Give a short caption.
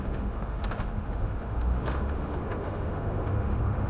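A car driving at low speed, heard from inside the cabin: a steady low rumble of engine and tyres, with scattered light clicks.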